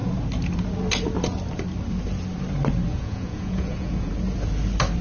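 Three light clicks, about two seconds apart, as a 19 mm wrench is fitted onto a motorcycle's oil drain bolt. A low steady hum runs underneath.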